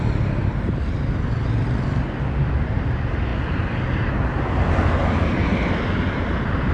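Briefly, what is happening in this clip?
Road traffic on a wide city avenue: a steady rumble of cars with several vehicles passing, each swelling and fading away.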